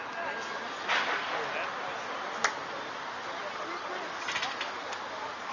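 Outdoor stadium ambience: indistinct voices over a steady background hiss, with a short burst of noise about a second in and a single sharp click about two and a half seconds in.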